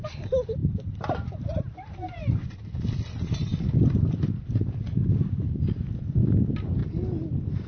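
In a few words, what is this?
voice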